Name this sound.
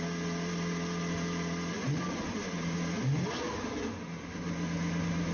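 car engine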